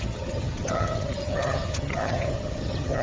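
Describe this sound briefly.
Tabby cat eating wet cat food right at the microphone.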